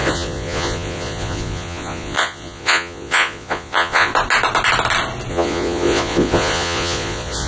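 Plastic ping-pong ball bouncing on a tile floor: three sharp clicks about half a second apart, then a quickening run of bounces that fades out within about a second as the ball settles.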